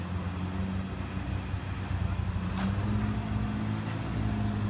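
Engine of a truck-mounted foundation auger drill rig running steadily, its pitch stepping up slightly about three seconds in. Two short scrapes of a shovel digging into loose spoil, at the start and about three seconds in.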